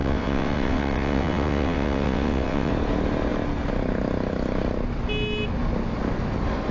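Motorcycle engine running at speed with steady wind rush on the microphone, and a short horn beep a little after halfway.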